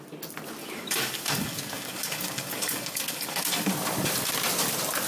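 Hail and rain pelting down: a dense, irregular patter of sharp hailstone strikes over the hiss of the downpour, growing louder about half a second in.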